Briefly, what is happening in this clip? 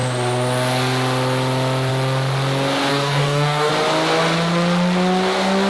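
Dodge Ram's 6.7 L Cummins turbo-diesel under full load on a chassis dyno during a power pull. The engine note climbs steadily in pitch.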